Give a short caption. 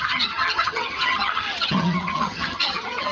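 A mixed flock of farmyard poultry (chickens, turkeys, geese and ducks) calling over one another at feeding time, a dense, unbroken babble of clucks, gobbles and honks, with many short clicks among the calls.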